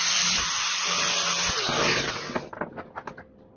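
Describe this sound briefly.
Angle grinder with a sanding disc grinding the steel head of a ball peen hammer: a steady high hiss over the motor's hum.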